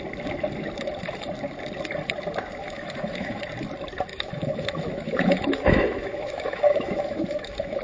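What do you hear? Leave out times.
Sea water sloshing and gurgling, heard muffled through a camera held underwater.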